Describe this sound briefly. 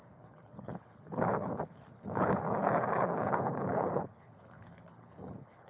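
Rustling and rubbing on a body-worn camera's microphone as the wearer walks.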